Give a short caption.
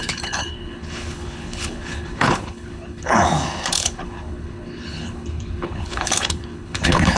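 Socket ratchet and metal hand tools working on the front axle of a Honda Helix scooter: scattered metal clicks and clinks.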